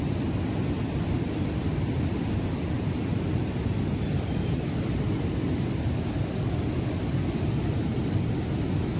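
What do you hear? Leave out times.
Whitewater rapids of a fast mountain river rushing over boulders: a steady, loud roar of water that does not let up.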